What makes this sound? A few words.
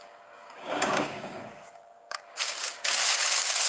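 plastic bag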